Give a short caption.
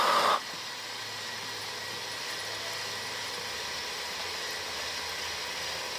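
Radio-controlled scale model of a Caterpillar D25D articulated dump truck driving.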